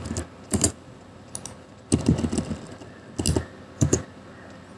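Typing on a computer keyboard: irregular keystrokes, with several sharper, louder key presses among them.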